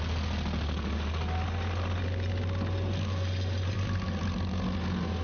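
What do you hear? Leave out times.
Rayco RG50 stump grinder running steadily under load as its cutter wheel grinds into a maple stump: a constant deep engine hum under a dense, even rush of wood being chewed and chips flying.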